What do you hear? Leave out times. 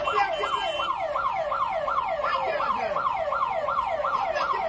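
Siren in a rapid yelp.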